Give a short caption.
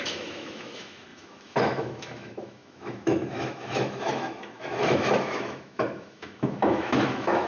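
Plaster mould pieces being handled on a wooden shelving unit.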